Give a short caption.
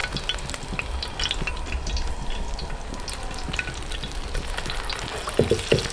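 Banana-leaf parcels of masala-coated fish and chicken sizzling in hot coconut oil in a pan.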